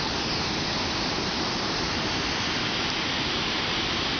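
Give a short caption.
Fast river water rushing over rocks in rapids, a loud, steady noise with no breaks.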